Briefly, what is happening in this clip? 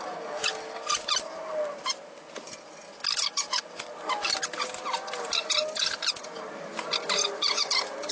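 Irregular metallic clicks and clinks of hex-head bolts being fitted and tightened by hand under a steel bandsaw table.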